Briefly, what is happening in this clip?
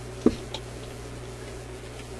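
Sharp clicks and taps of a hand tool against the turntable spindle and a washer down in the spindle well while trying to lift the washer out.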